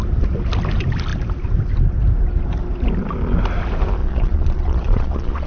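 Wind rushing over the microphone and ocean water sloshing against the kayak's hull, with scattered light knocks.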